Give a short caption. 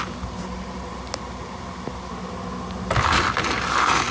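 Metal chain necklaces with glass beads clinking and rattling as they are handled.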